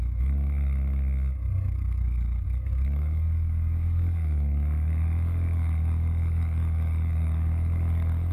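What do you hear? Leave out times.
Yamaha Kodiak ATV's single-cylinder engine running under load through deep muddy water, its revs rising and falling several times.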